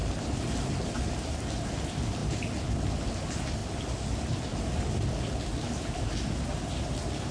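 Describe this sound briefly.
Steady rain falling, with scattered drops ticking on a nearby surface and a continuous low rumble underneath.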